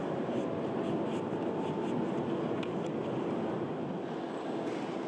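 Train in motion: a steady running rumble with faint steady tones and a few light clicks.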